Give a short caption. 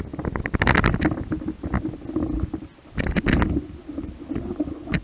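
Underwater spearfishing sounds.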